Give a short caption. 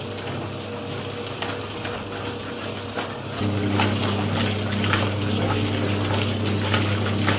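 Electric dough kneading machine running: a steady motor hum under the churning, crackling noise of dough worked in the turning bowl.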